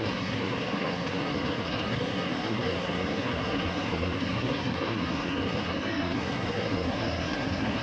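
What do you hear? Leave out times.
Yanmar rice combine harvester running steadily under load, its engine and cutting and threshing machinery making a continuous, even mechanical din with a low engine hum.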